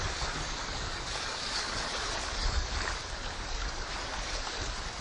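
Wind noise on the microphone over rushing, splashing river water along the side of a moving inflatable boat.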